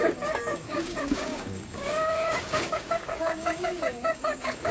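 Domestic chickens clucking in a run of short calls.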